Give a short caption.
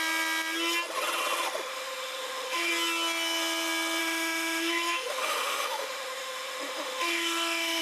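Milling machine face-milling a small metal block down to thickness, running steadily as the cutter works across the part.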